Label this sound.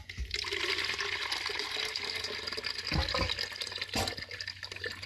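water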